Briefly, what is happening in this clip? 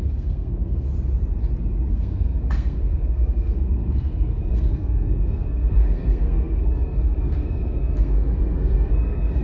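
Low, steady rumble of New York City subway trains running through the station's tunnels.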